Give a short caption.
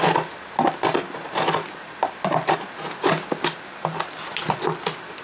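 Knife cutting through the packing tape on a cardboard box: irregular scrapes, clicks and taps of the blade and hands on the cardboard.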